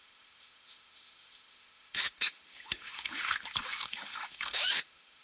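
Water pouring and splashing into a wooden bucket for about two seconds, stopping abruptly. Just before it come two sharp knocks, and faint birds chirp early on.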